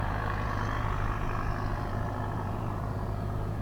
neoscenes: fixing the Medano Pass road